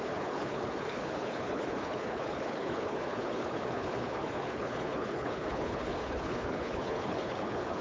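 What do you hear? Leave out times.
Shallow mountain river running over and around rocks, a steady rushing and babbling of water.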